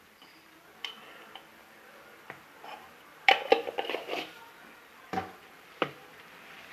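Light knocks and clinks of kitchen utensils against a mixing bowl as baking powder is added to cake batter: a quick cluster of taps about three and a half seconds in, then two single knocks.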